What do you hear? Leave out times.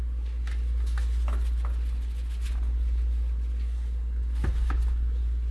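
Steady low hum, with scattered faint light taps and clicks from raspberries and cardboard berry baskets being handled during sorting.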